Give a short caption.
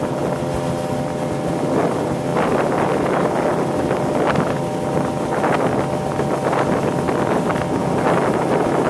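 Outboard motor running steadily at speed, with water splashing and wind buffeting the microphone in repeated gusts.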